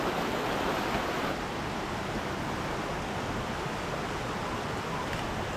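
Small rocky mountain stream rushing steadily over stones and through a shallow riffle.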